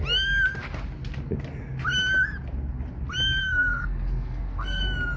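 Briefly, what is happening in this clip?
Kittens mewing.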